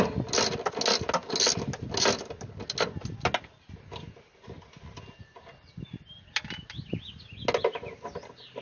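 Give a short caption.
Hand ratchet wrench clicking as bolts on the fuel-pump access flange of a car's fuel tank are backed out. The clicks come in runs of rapid strokes with short pauses between them.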